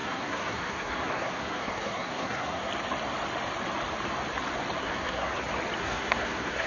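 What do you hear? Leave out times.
Steady rushing of a small creek.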